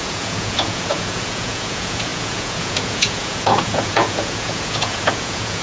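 Scattered light clicks and taps of a small hand tool against a hobby metal lathe's toolpost, the loudest two about three and a half seconds in.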